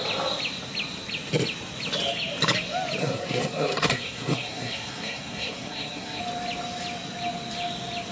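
Outdoor wildlife sound: a short high chirp repeated about three times a second over a steady high whine, with scattered clicks and rustling in the first half.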